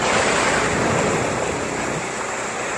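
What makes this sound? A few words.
whale splash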